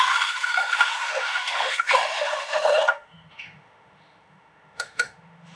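Water poured into a pressure cooker over dry toor dal, splashing and filling for about three and a half seconds and stopping abruptly, followed by two quick light taps.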